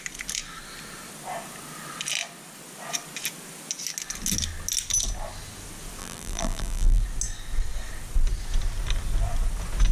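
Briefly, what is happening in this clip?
Steel connecting-rod caps and crankshaft parts of a two-stroke outboard powerhead clinking and rattling as they are handled and separated, a string of light metallic clicks.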